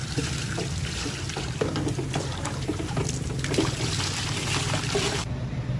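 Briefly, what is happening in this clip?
Water sloshing and splashing as a large steel tray is scrubbed by hand.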